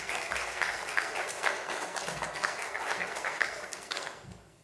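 Audience applauding: many hands clapping together, fading out about four seconds in.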